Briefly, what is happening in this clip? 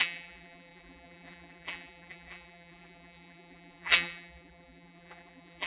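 Sharp clicks of snooker balls: the cue tip striking the cue ball and balls knocking together, a handful of single clicks spread apart.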